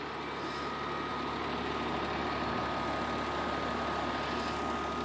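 A 3.5-ton Nordyne heat pump's outdoor unit running in cooling, its compressor and condenser fan giving a steady hum with a thin, faint high whine.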